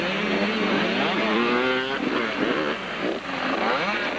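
Several 80cc two-stroke motocross bikes racing on the track, their engines overlapping and revving up and down as they accelerate and back off.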